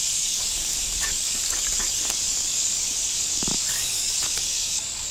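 Steady high-pitched chorus of summer insects, with a few faint clicks and a brief low hum about three and a half seconds in. The chorus eases a little near the end.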